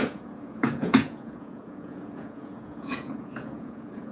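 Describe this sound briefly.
A metal fork clinking against a glass bowl in about a dozen irregular sharp strikes as a chicken salad is stirred.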